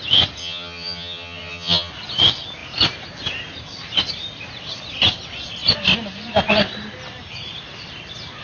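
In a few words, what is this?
ambience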